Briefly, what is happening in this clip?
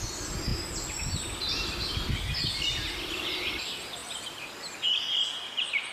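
Small birds chirping and singing throughout.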